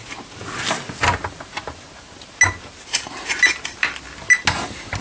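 A multimeter and its test leads being handled and set down: light scattered clicks and knocks, then about five sharper small clicks with a brief metallic ring, roughly half a second apart, in the second half.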